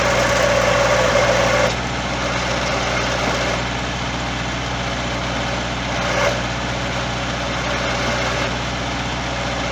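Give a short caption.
Tractor engine running steadily as it drives a hydraulic grab crane.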